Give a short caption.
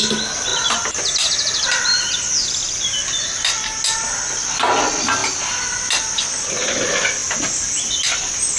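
Crickets chirring steadily and high.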